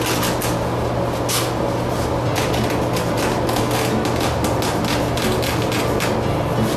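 Grow tent's door zipper being pulled open, its teeth giving a fast run of ticking clicks that come more closely packed from about two seconds in.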